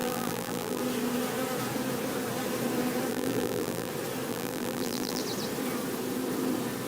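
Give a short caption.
Honey bees of a queenless, drone-laying nucleus colony humming steadily on the open frames.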